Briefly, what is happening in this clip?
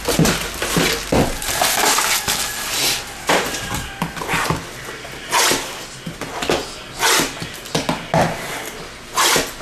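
Plastic shrink wrap crinkling and tearing as it is stripped from a sealed cardboard box of trading cards. Irregular light knocks and taps come from the cardboard boxes being handled and set down on the table.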